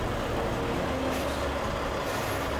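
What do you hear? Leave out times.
A Rosenbauer Panther 6x6 airport-style fire truck's 16.1-litre straight-six diesel engine running as the truck drives slowly past.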